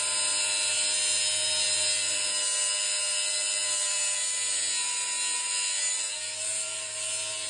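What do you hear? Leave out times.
Grinder with a small cut-off wheel cutting into the steel shell of a small compressor, a loud gritty hiss over a motor whose pitch wavers under load.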